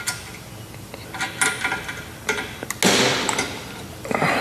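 Scattered light clicks of hands working a one-handed bar clamp on a steel canopy bracket, with one sharp clack about three seconds in.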